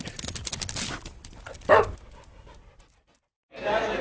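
A dog panting quickly, then one short, louder burst about two seconds in, fading out soon after.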